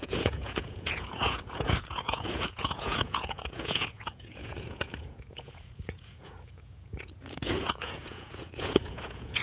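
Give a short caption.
Blended ice crunched and chewed in the mouth: irregular crisp crunches.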